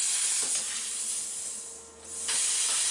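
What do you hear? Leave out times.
Plasma cutter cutting 14-gauge sheet steel.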